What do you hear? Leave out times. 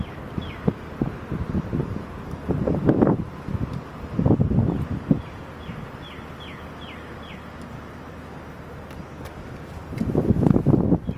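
Wind buffeting the microphone in gusts over a low outdoor rumble, with a small bird giving runs of short, high, falling chirps several times.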